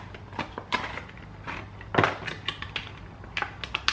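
Packaging being opened by hand to get a fishing lure out, crinkling and crackling in irregular sharp clicks, the loudest about two seconds in and again near the end.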